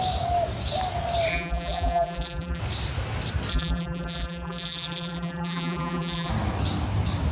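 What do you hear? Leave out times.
Birds calling.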